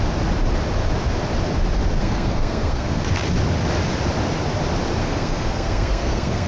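Steady rush of a small waterfall cascading into a rock pool, cutting in abruptly after a moment of silence, with a brief splash about three and a half seconds in as a person jumps into the pool.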